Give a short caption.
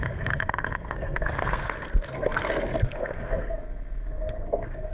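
Underwater sound of a dolphin pod: whistles sweeping up and down in pitch, several overlapping at a time in a few bouts, over rapid clicking, with a steady hum underneath.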